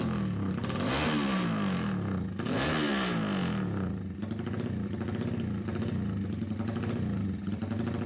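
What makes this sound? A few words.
motorcycle engine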